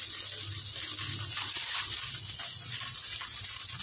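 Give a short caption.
Marinated meat sizzling on the wire rack of an electric grill: a steady crackling hiss.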